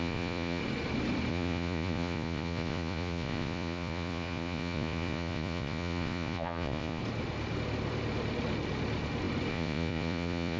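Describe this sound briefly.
Steady drone of a light aircraft's engine and propeller heard from inside the cockpit of an Aeronca Champ in flight.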